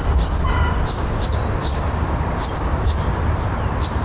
Swaythling, Southampton, UK - 056 Birds, phone signals, traffic